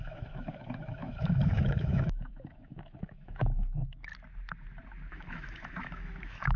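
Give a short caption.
Sea water sloshing and lapping around the microphone at the surface.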